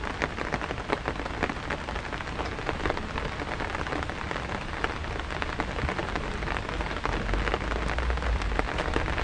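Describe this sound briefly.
Steady rain falling: a dense patter of individual drops over an even hiss.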